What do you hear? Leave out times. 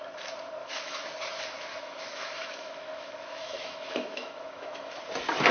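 Unpacking a camera lens: a cardboard box and a plastic bag rustling and being handled.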